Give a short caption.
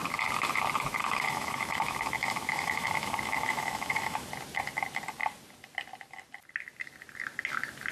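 Linea Mini espresso machine pulling a bottomless shot: a steady crackling, trickling sound of espresso flowing.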